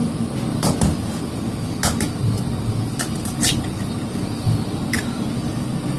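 Sharp taps and clicks of an egg being cracked against the rim of a plastic bowl and its shell broken open, a handful of them spread over several seconds with the loudest about half a second in. A low steady hum sits underneath.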